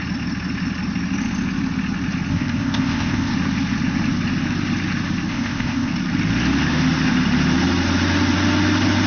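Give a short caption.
Engines of a backhoe loader and a Toyota Bandeirante 4x4 running as the loader tows the mud-stuck Bandeirante out.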